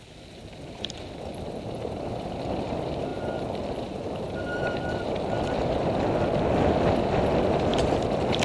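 Mountain bike rolling down a dirt trail: a rushing noise of tyres on dirt and air past the microphone that grows steadily louder as speed builds, with a few clicks and rattles from the bike, the sharpest near the end.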